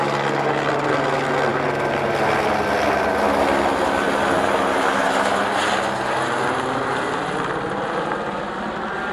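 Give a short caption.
Water-bombing helicopter with a bucket slung beneath it flying past low.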